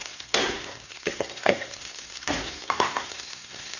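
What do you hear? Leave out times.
Fried rice being stir-fried in a metal wok.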